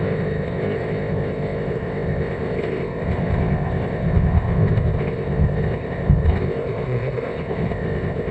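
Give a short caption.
Dirt bike engine running hard along a trail, its pitch rising and falling again and again as the throttle is worked and the bike shifts.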